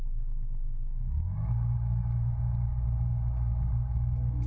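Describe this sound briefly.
Outboard motor running under way.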